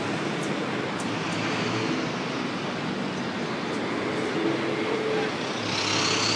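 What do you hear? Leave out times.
Street traffic noise, a steady rushing hum with faint voices in the background.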